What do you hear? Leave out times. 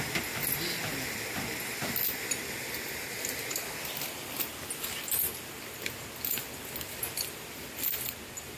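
Heavy steel truck-tyre traction chains clinking and rattling as they are handled and untangled on the ground: scattered sharp metallic clinks, some louder than others.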